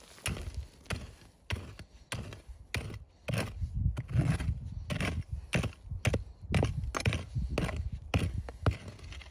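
Short-handled mattock striking hard, stony earth in quick repeated blows, about two a second, breaking up the soil and stones while digging.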